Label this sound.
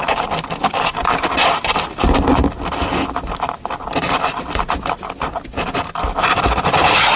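cardboard box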